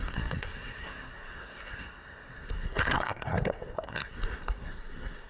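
Shallow beach water washing and sloshing around a waterproof action camera, with a steady low rumble on the microphone. About three seconds in comes a brief louder burst, then a few short knocks as the camera is handled.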